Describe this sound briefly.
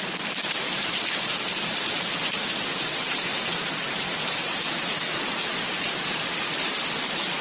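Heavy rain falling steadily on asphalt and parked cars: a dense, even hiss with scattered sharp drop hits close by.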